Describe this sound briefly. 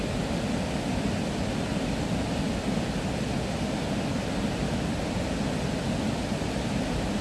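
Steady rushing of river water pouring over a wide stepped weir, an even noise with no break.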